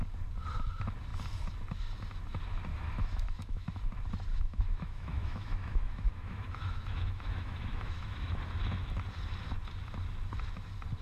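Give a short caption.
Heavy wind buffeting on a GoPro's microphone as a mountain bike rides fast over a dry dirt road, with the tyres' rolling noise on the dirt. A few brief, faint squeaks come and go.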